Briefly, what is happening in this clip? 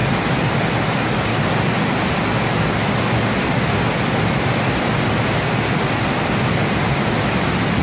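Heavy rain pouring down steadily on trees and foliage, an even, unbroken hiss.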